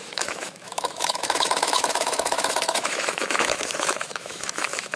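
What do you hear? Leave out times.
Singer-pattern sewing machine stitching through woven plastic sack cloth: a fast, even clatter of needle strokes that comes in runs, stopping briefly a few times as the seam is turned.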